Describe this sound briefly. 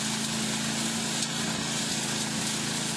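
Agrinova AS10 self-propelled leaf vacuum running steadily, its engine hum under the rush of air and dry leaves drawn up through the suction hose.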